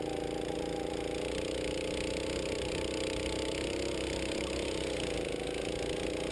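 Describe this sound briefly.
Go-kart engine running under throttle, its pitch rising and falling as the driver speeds up and slows.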